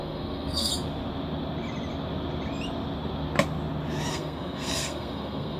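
Induction cooker running on its 1400 watt setting with a steady low hum, powering a kettle through a bifilar pancake coil. A single sharp click comes about three and a half seconds in, and a few faint bird chirps sound early on.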